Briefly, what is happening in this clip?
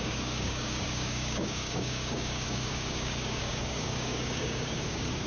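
Pressure washer jet hissing steadily as it blasts water against a truck's wheels and frame, over a steady low hum.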